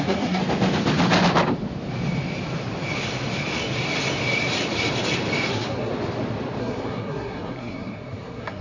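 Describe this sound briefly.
Steam locomotives on the move.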